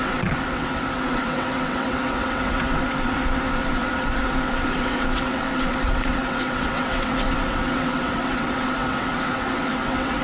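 A steady machine hum, with a few faint crackles of potting soil being pressed down by hand around a fig cutting, and one sharp click about half a second in.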